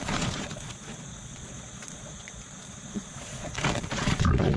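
Clear zip-top plastic bag crinkling as it is handled, with faint rustles at first and a louder burst of crinkling and handling noise near the end.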